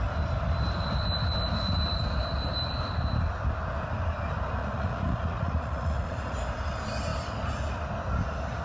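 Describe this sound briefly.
Intermodal freight train's double-stack container and trailer cars rolling past at close range: a steady rumble of steel wheels on rail.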